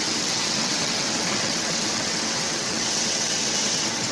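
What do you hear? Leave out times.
Steady mechanical din of a factory assembly hall: machines and ventilation running, with a few brief faint hisses.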